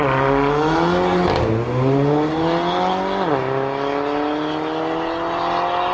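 Mercedes-AMG CLA 45's turbocharged 2.0-litre four-cylinder accelerating hard away, its pitch climbing through the gears. There are quick upshifts about two seconds in, again a second and a half later, and near the end.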